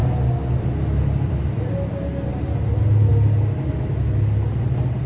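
Off-road side-by-side (UTV) engine running steadily while driving on a rough track, a continuous low drone that swells a little about three seconds in.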